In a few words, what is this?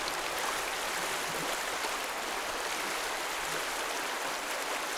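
river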